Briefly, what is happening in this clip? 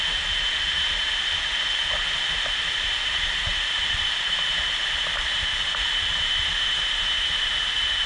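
Steady rush of shallow water running down a waterfall's rock cascades.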